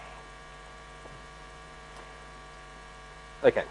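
Steady electrical mains hum in the hall's sound system, a layer of constant tones with no change through the pause. A single spoken word comes near the end.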